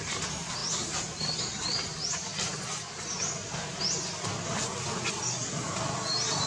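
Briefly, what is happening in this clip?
Birds chirping.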